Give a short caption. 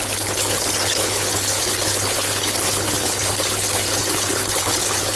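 Tiered stone-effect cascade water feature, water trickling steadily over its ledges in several thin falls and splashing into the pools below.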